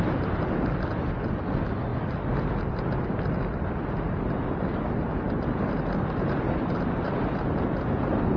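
Wind rushing over the microphone of a moving bicycle rider, a steady low rush with road noise underneath.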